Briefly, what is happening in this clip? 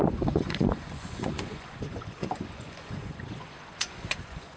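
Wind and sea around a small open boat.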